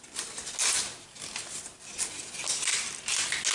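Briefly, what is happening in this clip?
Folded paper instruction leaflet being unfolded and handled: irregular rustling and crinkling.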